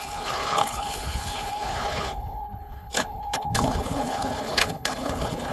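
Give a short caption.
Starter motor cranking the Fiat 127's old 100GL engine with a steady whine, the engine not catching, while the ignition spark is tested.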